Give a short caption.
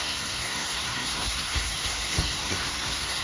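Ground beef, bacon and onion sizzling steadily as they brown in a stainless steel skillet, with a spatula stirring them and knocking softly against the pan now and then.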